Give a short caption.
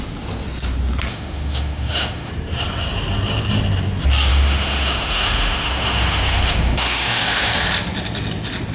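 Utility knife blade drawn through leather along a steel ruler, in scratchy cutting strokes.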